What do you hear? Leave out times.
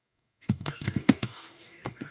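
Typing on a computer keyboard: runs of quick keystroke clicks.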